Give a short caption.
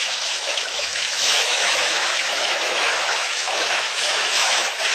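Water splashing and trickling steadily as a herd of elephants wades and drinks at a waterhole.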